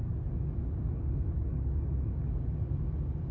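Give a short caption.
A car driving along at a steady pace, heard from inside the cabin: a constant low rumble of engine and road noise.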